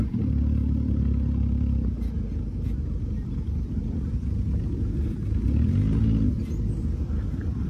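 Dune buggy engine running under way across sand, with a rumble of driving noise. The engine pitch holds steady early on, then rises and falls briefly about five and a half seconds in.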